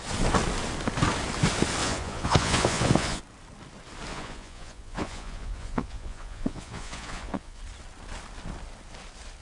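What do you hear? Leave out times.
Fabric of a Bereg Kub 2.20 cube tent rustling and flapping as it is collapsed and folded by hand, with footsteps on snow.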